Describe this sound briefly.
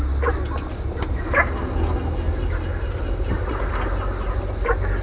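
Night insects, crickets or the like, trilling in a steady, unbroken high-pitched chorus, with a few scattered faint clicks and short calls and a low rumble underneath.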